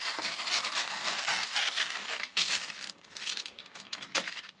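Parchment paper crinkling and rustling as it is pulled from the roll, cut with scissors and pressed into a baking pan. It dies down after about three and a half seconds, followed by a sharp click.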